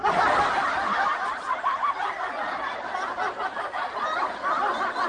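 Many people laughing and chuckling together, cutting in suddenly and going on at an even level.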